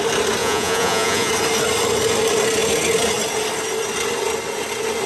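Horizontal metal-cutting band saw running and cutting through a metal tube: a steady hum with the blade's scraping hiss in the metal.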